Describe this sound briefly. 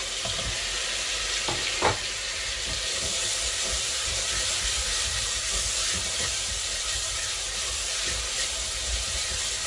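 Chopped tomato sizzling in a steel pot of frying onion, garlic and ají paste while it is stirred with a wooden spoon: a steady frying hiss.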